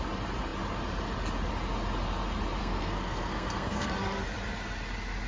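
Steady low hum and hiss inside a Toyota 4Runner's cabin with the vehicle running.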